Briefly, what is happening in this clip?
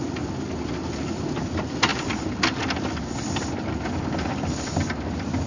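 Small-scale live steam locomotive with a short train coming closer, its steam hissing over clicks from the rails and growing louder.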